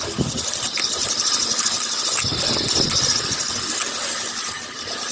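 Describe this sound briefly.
Sea water sloshing and lapping among the concrete tetrapods of a breakwater.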